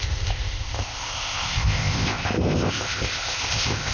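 Concrete pump running with a steady low engine hum that gets louder about one and a half seconds in, as concrete is pushed through the pump hose. There is a rough, rumbling burst a little past the middle.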